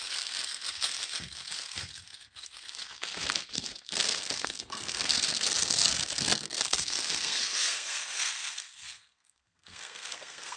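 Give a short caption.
Thin plastic bag crinkling and rustling in bursts with short pauses as it is handled and pulled off a newly unboxed lamp.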